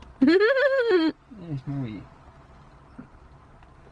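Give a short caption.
A cat meowing.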